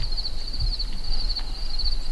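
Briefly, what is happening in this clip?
Insects trilling steadily at a high pitch over a low, uneven rumble, with a few short sharp clicks.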